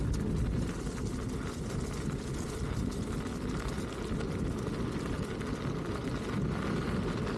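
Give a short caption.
Wind buffeting the microphone of a camera on a moving electric unicycle: a steady low rumble of rushing air that swells and eases a few times.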